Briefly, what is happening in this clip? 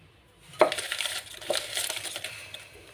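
A hand rummaging through crumpled lined-paper packets in a clear jar.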